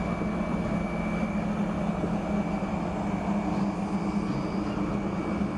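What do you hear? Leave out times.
A train of heritage passenger cars rolling slowly past on the rails: a steady rumble of wheels with a low hum. Wheels click over rail joints.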